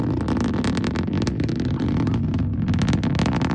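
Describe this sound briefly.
Delta IV Heavy rocket's RS-68A engines heard from a distance as it climbs after liftoff: a steady, heavy low rumble laced with dense crackling.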